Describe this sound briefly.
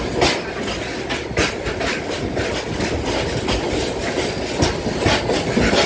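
Train wheels clattering over rail joints.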